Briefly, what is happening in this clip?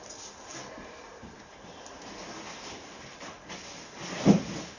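Hands working the parts of an antique brass pressure gauge.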